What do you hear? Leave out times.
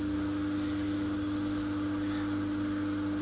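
Balay front-loading washing machine with a newly replaced motor, just started on its spin program, running with a steady electric hum. The drum is about to start turning.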